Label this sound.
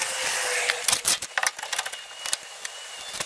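gas torch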